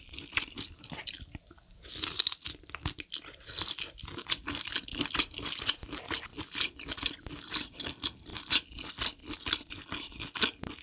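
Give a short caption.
Close-miked chewing of spicy braised lobster tail meat coated in sauce: a dense, continuous run of small mouth clicks and eating noises.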